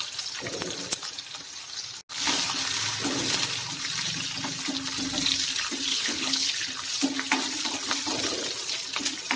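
Onion, curry leaves and garlic sizzling as they fry in hot sesame oil in a kadai: a steady hiss full of small crackles. It breaks off for an instant about two seconds in.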